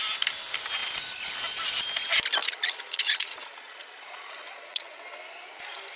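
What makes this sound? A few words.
power tool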